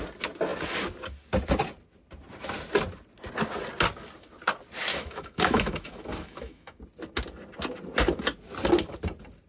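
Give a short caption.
Plastic wrap crinkling and cardboard rustling as hands shift the packaging in the box, in irregular bursts with sharp clicks.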